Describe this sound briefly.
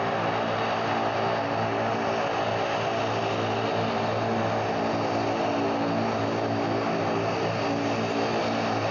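Twin turboprop engines of an ATR 42-500 running at low taxi power, their six-bladed propellers giving a steady drone of several held hum tones over a rushing noise.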